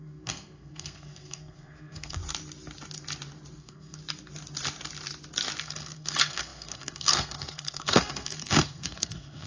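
Foil trading-card pack wrapper being torn open and crinkled by hand. The crackling builds, with the loudest sharp tears and crinkles in the second half.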